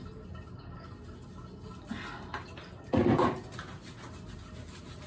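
A wet dog being shampooed by hand: quiet rubbing and water sounds, with one short, loud burst of noise a little after three seconds in.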